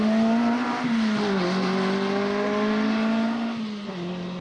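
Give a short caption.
Rally car engines revving hard as the cars pass, their pitch climbing and dropping through gear changes, in several separate passes cut one after another.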